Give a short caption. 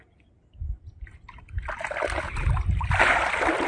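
Shallow muddy pond water sloshing and splashing as a person wades through it and gathers a fishing net.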